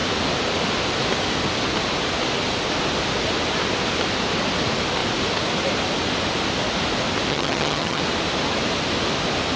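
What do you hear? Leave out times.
Large waterfall and rapids: a steady, even rush of falling water.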